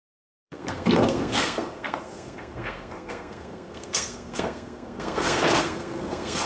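A second of silence, then footsteps in house slippers on the floor at a bathroom doorway, with a few irregular soft knocks and clicks, the loudest about five and a half seconds in.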